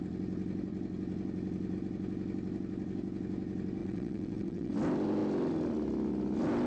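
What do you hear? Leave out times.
Honda CB750's air-cooled inline-four idling steadily through an exhaust fitted with homemade baffle inserts and mufflers.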